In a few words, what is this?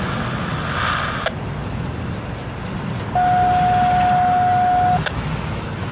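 radio scanner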